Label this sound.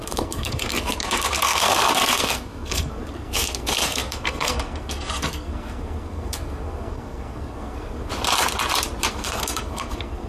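aluminium foil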